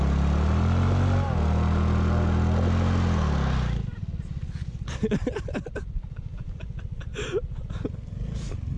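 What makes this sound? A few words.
scooter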